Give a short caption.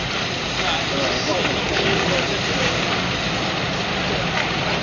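Paddle steamer Kingswear Castle heard faintly across the water as she moves off from the pontoon, a low, even wash of machinery and water.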